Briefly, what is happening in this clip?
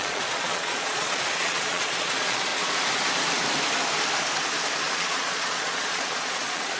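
Lionel O-gauge electric train, a 1960s ALCO diesel set pulling hopper cars, running on the layout's track.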